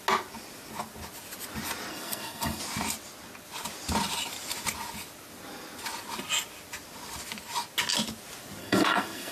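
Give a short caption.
Steel spoon scraping around the inside of a metal melting pot, stirring and skimming melting lead-free white metal, in repeated rasping strokes with short pauses.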